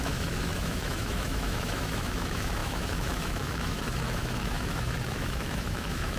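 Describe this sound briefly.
Steady rain falling, with many small drops ticking on surfaces, over a low steady hum.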